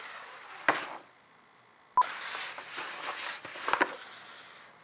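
A few sharp knocks, about one every second and a half, with rustling noise between them.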